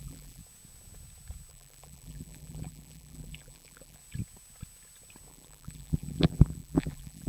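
Muffled underwater rumble of water moving around a submerged camera, with several sharp knocks or splashes clustered around six and a half seconds in.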